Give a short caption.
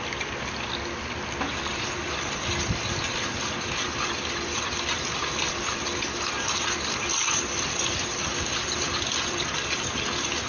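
Evaporated milk pouring from a can into a metal bowl of condensed milk, a steady liquid hiss, with a few sharp metallic clinks.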